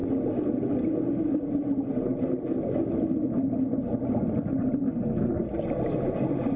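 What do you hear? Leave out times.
Continuous underwater bubbling and rushing, muffled by a submerged camera housing.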